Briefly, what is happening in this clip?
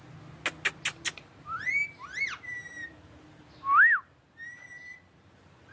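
Indian ringneck parakeets giving repeated whistled calls: short notes that bend up and down around one pitch, coming in quick clusters.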